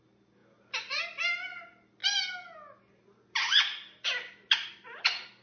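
Young male Indian ringneck parakeet giving a string of short pitched squawks and chatter, starting about a second in. The notes bend downward in pitch and come quicker toward the end.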